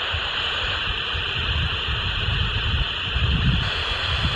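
Steady static hiss from the speaker of a Shira WT106-449 49 MHz walkie-talkie, its receiver picking up no signal from the other set at the edge of range. Wind rumbles on the microphone underneath.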